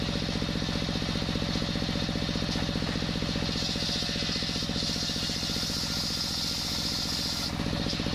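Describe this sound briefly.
Large table circular saw blade ripping a coconut-wood plank, driven by a stationary engine running steadily under load. The sound changes a few times as the blade bites into the wood and comes free at the ends of the cut.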